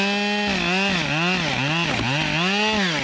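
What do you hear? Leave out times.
Husqvarna 572XP two-stroke chainsaw cutting through a thick beech trunk.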